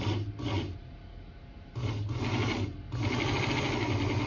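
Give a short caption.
Work Sharp Ken Onion Edition sharpener's electric motor driving a leather stropping belt.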